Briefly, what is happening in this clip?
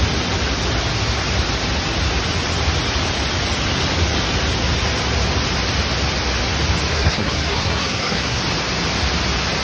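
Steady rush of water from a waterfall spilling over artificial rockwork into a pond, an even hiss with no breaks.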